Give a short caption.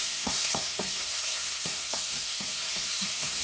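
Chopped onions sizzling steadily as they fry in a stainless steel saucepan, stirred with a wooden spoon that knocks sharply against the pan now and then.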